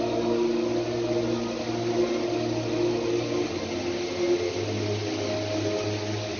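Rushing water from a theme-park ride's artificial waterfall and flume, over a steady low droning hum that shifts in pitch a few times.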